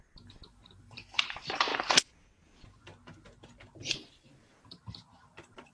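Paper rustling and crackling as a hand rubs a sheet pressed onto a painted printing plate and then lifts it off. The loudest crackle comes about one and a half seconds in, with a smaller one about three and a half seconds in, among light clicks and brushing.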